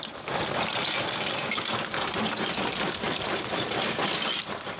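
Lump charcoal pouring from a paper bag into a ceramic kamado grill's firebox, many pieces clattering continuously onto the coals and wood chunks below.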